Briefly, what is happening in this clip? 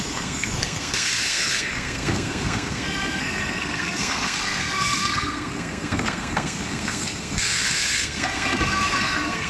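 CNC automatic screw drilling and fastening machine at work.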